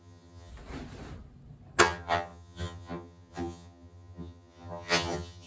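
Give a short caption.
Irregular clicks and knocks with short patches of rustling noise.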